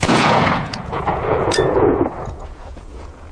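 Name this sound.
gunshot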